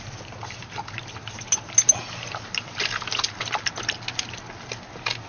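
Great Dane snuffling and lapping at a water bowl: soft, irregular wet clicks and smacks, busiest in the second half, over a steady low hum.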